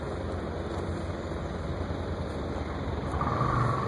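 JAP V-twin engine of a vintage Morgan three-wheeler idling with a steady, rapid low pulsing. A steady higher tone joins near the end.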